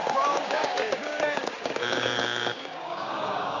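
Contestant family and studio audience shouting and clapping in encouragement, then about halfway through the game-show strike buzzer sounds for under a second, a steady harsh tone that cuts off abruptly: the answer is not on the board, the family's third strike. A crowd groan follows.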